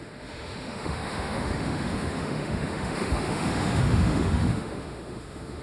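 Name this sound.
ocean waves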